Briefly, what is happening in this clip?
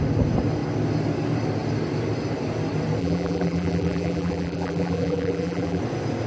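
Wintech WT-65/90/65X1850 three-layer stretch film cast extrusion line running: a steady mechanical drone with several constant hums and a few high whines from its motors and rollers.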